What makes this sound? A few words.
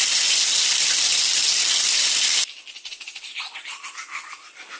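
shower, toothbrush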